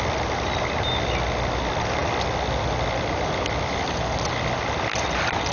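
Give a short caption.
Steady outdoor background hiss.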